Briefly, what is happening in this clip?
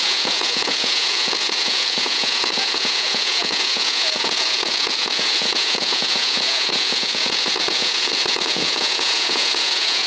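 Fireworks display.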